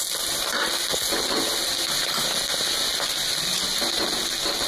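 Ghee sizzling on a paratha frying on a hot tawa as it is spread over the bread with a spoon: a steady hiss with scattered light crackles and clicks.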